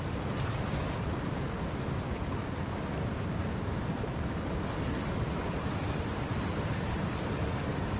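Fast-flowing water rushing and churning over rocks close by: a loud, steady rush.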